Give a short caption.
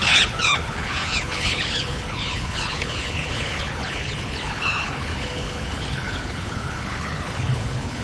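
Garden birds calling on and off, several short calls scattered through.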